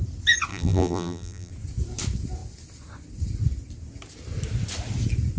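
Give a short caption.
Puppies play-fighting on gravel: irregular scuffling and crunching of stones.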